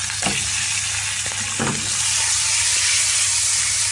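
Hot oil sizzling steadily around whole boiled eggs frying in a pan, with two short knocks about half a second and nearly two seconds in; the sizzle grows louder after about two seconds.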